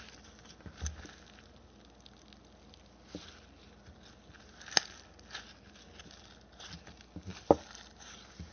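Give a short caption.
Floam slime full of small foam beads being kneaded and squeezed by hand: irregular crunching and crackling, with a few sharper, louder clicks.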